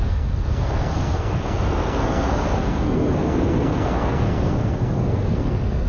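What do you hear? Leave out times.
Wind buffeting the microphone in flight under a paraglider.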